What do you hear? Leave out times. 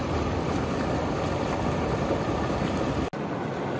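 Stream water running with a steady rush.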